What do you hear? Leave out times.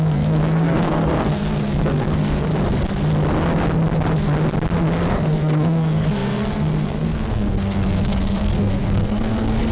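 Multirotor drone's motors and propellers buzzing loudly as heard from the onboard camera.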